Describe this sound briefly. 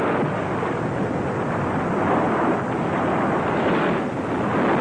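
Floodwater pouring over the crest of a dam as a huge waterfall.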